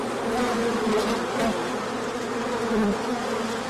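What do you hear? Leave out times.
Honey bees buzzing in large numbers at a hive, a dense, steady hum.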